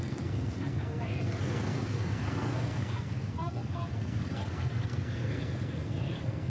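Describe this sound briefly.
Busy open-air produce market: scattered voices of vendors and shoppers talking over a steady low rumble.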